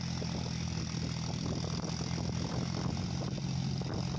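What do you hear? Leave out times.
John Deere 5050D tractor's three-cylinder diesel engine running steadily under load while working a flooded paddy field.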